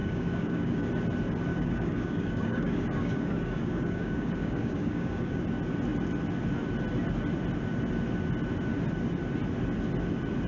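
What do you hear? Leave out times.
Steady cabin noise inside a Boeing 737-700 airliner in flight: a deep, even rumble of airflow and the CFM56 engines, with a thin steady whine above it.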